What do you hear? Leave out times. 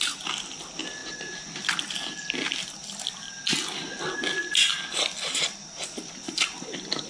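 Close-up mukbang eating sounds: wet chewing and lip-smacking of a hand-fed mouthful of rice and fish curry, with crunches from the crisp salad and irregular sharp clicks and squelches of fingers working the food.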